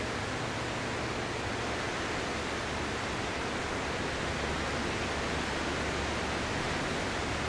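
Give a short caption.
A steady, even rushing noise with no rise, fall or break.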